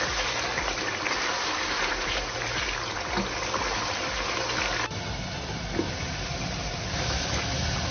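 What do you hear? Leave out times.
Thick chicken curry sizzling and bubbling in a non-stick wok on a high gas flame as a steady hiss, stirred with a wooden spatula, with a few soft knocks of the spatula against the pan.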